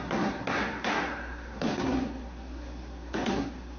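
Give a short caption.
Hammer driving tacks through canvas into a wooden stretcher bar.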